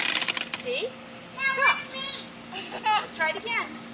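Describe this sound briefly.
Hard plastic wheels of a child's four-wheeled ride-on toy rumbling over asphalt.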